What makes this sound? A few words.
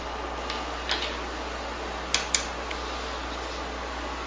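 computer mouse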